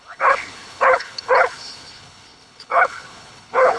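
A dog barking five short barks: three quick ones about half a second apart, a pause, then two more.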